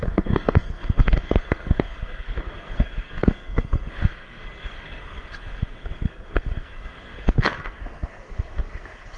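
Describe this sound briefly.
Choppy sea water splashing and slapping against a waterproof action camera riding low on a kitesurfer, over wind rumble on the microphone.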